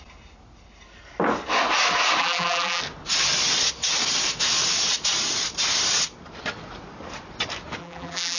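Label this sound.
spray gun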